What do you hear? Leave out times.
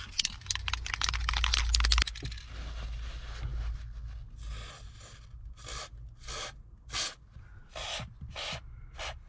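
Aerosol can of white lithium grease.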